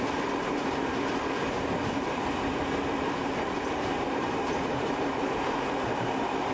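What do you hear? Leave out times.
Tobu 5700 series electric train running along the track, heard from the cab: a steady rumble of wheels on rail with a few steady humming tones.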